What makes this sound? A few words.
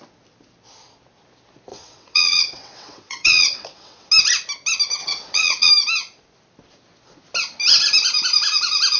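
squeaky toy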